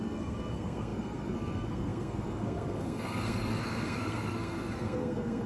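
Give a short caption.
Sagami Railway 8000 series electric train at a station platform: a steady low rumble and hum.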